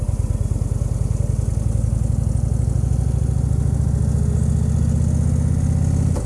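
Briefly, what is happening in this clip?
2014 Indian Chief Vintage's Thunder Stroke 111 V-twin engine running under way as the bike cruises.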